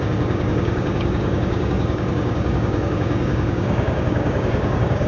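A steady low machine drone, like an engine idling, with a slight change in its tone about three and a half seconds in.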